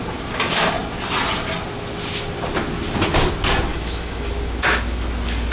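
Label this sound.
kitchen clatter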